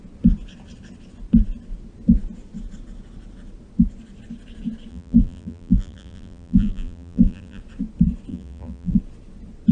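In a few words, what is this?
computer mouse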